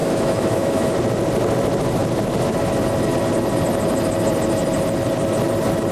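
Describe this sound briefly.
Steady drone of the survey aircraft heard from aboard: a constant hum of a few fixed pitches over engine and rushing air noise, unchanging throughout.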